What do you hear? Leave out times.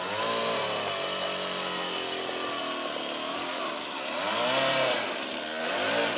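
Chainsaw cutting up in a tree, its engine revving up and down in repeated bursts so the pitch rises and falls.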